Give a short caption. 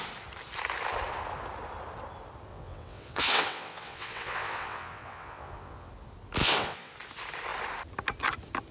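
Four gunshots from a .22 rifle.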